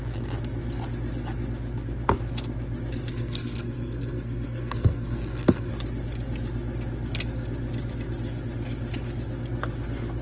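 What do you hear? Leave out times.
Scattered light clicks and taps of plastic dessert cups and lids being handled, over a steady low hum.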